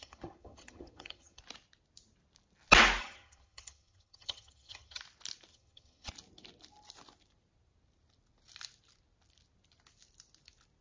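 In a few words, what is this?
plastic bag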